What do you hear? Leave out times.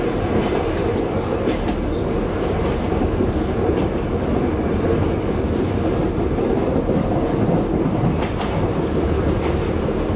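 Diesel railcar running along the line, heard from the cab: steady running noise with wheels clicking over rail joints.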